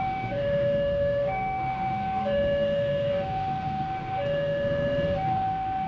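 Railway level-crossing warning siren sounding a steady two-tone high–low alternation, each tone lasting about a second, signalling that a train is approaching and the barrier is closing.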